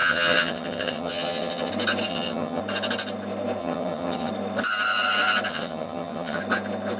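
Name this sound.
key machine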